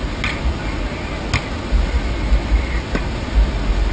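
Volleyball being hit by hand during a beach volleyball rally: two sharp slaps about a second apart and a fainter third one later, over a low rumble.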